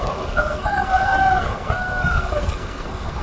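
A rooster crowing faintly, one long call lasting about two seconds starting about half a second in, its pitch sagging toward the end.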